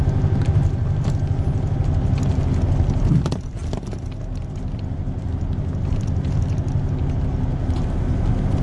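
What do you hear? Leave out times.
Engine and road noise inside a moving bus.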